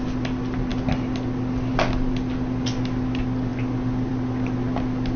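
Light, irregular clicks of a computer mouse and keyboard, one a little louder about two seconds in, over a steady low hum.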